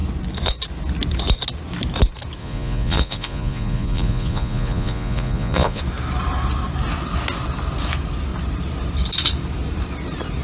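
Sharp metallic clicks and clinks of hand tools and parts being handled, irregularly spaced, the loudest about two seconds in, over a steady low hum.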